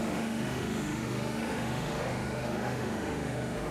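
Small portable generator engine running steadily at a constant speed.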